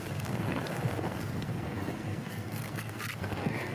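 Wind blowing on the microphone, a steady rumbling hiss, with a few faint brief rustles.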